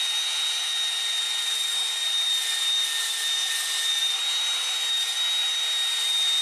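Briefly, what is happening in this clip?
Cordless drill spinning a small wire wheel brush against an aluminium engine case, scrubbing off old crud: a steady motor whine over the scratchy hiss of the wire bristles.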